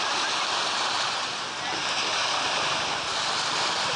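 Small sea waves washing onto a pebbly beach: an even rush of surf that dips briefly and swells again.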